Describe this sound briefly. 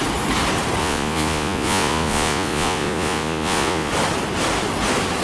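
Freight train of autorack cars rolling steadily past at close range: a continuous rumble of wheels on rail with clickety-clack, and a few brief high squeals from the wheels.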